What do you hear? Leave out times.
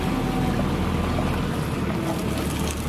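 A loader's engine running steadily while water pours and trickles out of a sugar-beet washer bucket into a skip below.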